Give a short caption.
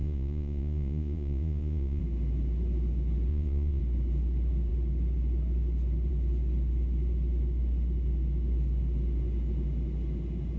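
Steady low rumble of a jet airliner's engines and airflow heard inside the cabin, with a faint steady high whine.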